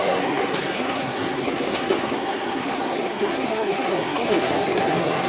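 Automated carton packing line with a delta (spider) picking robot running: a steady machine hum with two held tones over an even hiss.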